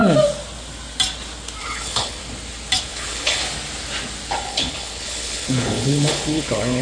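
Food sizzling as it fries in a pan while it is stirred, the utensil clicking against the pan every second or so. A person's voice is heard briefly at the start and again near the end.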